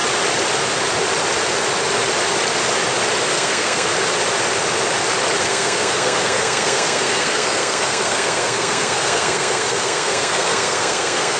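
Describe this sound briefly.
Fast, turbulent river water rushing over rapids: a steady, unbroken rush of water that does not change.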